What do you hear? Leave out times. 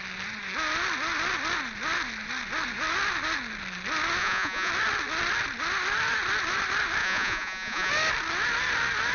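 Team Associated RC8b nitro buggy's small glow-fuel engine revving up and down again and again as the car is driven around the track, heard close up from a camera mounted beside the engine.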